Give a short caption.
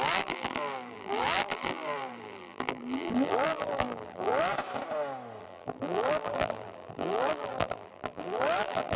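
Lamborghini Aventador LP700-4's V12 through a Fi Exhaust aftermarket exhaust, revved while parked and extremely loud.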